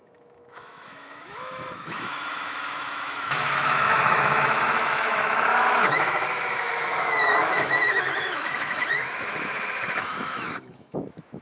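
Cordless drill cutting a hole up through fiberglass composite with a hole cutter. It starts faintly about half a second in, gets louder twice as the cutter bites, runs with a wavering whine, and stops shortly before the end as it nears breaking through.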